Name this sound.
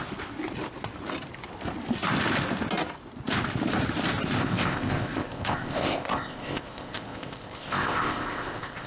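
shovel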